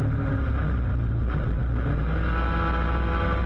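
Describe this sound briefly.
Laydown enduro racing kart's engine running hard at high revs, heard onboard.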